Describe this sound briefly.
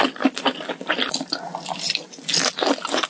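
Close-miked ASMR chewing of malatang, a spicy hot pot: a dense, continuous run of quick mouth and teeth clicks as mouthful after mouthful is chewed.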